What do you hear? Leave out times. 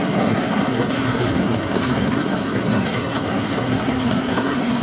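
Metal lathe running steadily during single-point threading passes on a rifle barrel's muzzle, a constant motor hum with a faint high whine.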